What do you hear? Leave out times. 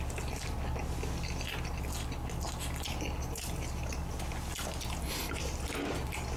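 Two people eating noodles and pork cutlet: chewing.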